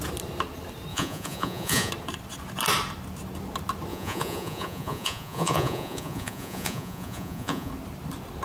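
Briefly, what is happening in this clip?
Light metallic clicks and ticks as a wire snap ring is worked into its groove in a 4L60E transmission case's servo bore. A quick run of small ringing clinks comes first.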